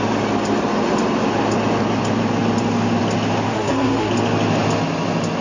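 Diesel-electric locomotive running steadily as it rolls slowly across a steel truss bridge, its engine giving a low, even drone.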